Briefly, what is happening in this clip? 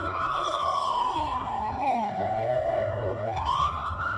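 A siren wailing in a repeating cycle: it sweeps up quickly.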